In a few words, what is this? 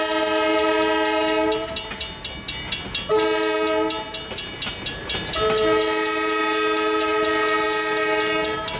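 train horn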